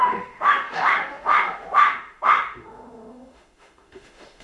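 Dog barking, about six sharp barks roughly two a second, stopping a little over halfway through.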